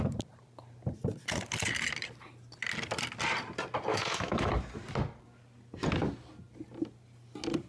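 Objects being handled: irregular rattling and clattering with sharp clicks and knocks, densest for the first few seconds, then a couple of separate knocks near the end.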